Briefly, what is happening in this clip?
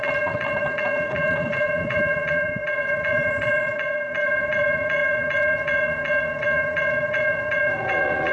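The lead locomotive, a GE ES44AC, sounds its horn as the train approaches at track speed.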